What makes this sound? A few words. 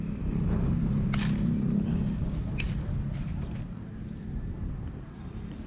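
vehicle engine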